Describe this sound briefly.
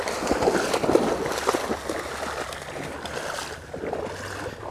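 Feet wading through shallow floodwater.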